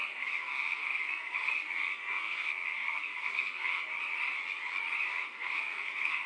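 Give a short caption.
A dense, steady chorus of many small animals calling at once, a continuous high shimmering chirr that does not let up.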